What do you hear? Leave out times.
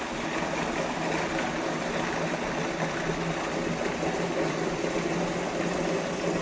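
Food processor motor running steadily as it purées roasted squash and onions while stock is poured in through the opening in the lid.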